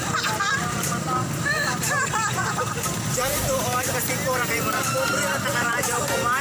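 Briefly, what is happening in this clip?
Busy street noise: people talking over a steady low rumble of vehicle traffic.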